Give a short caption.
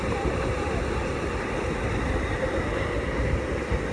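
Seljalandsfoss waterfall plunging into its pool close by, a steady, deep rushing of water heard through a phone in a waterproof case.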